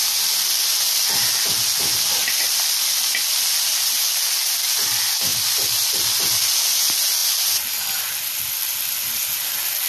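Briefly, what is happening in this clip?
Beef seekh kababs sizzling in hot oil on an iron tawa.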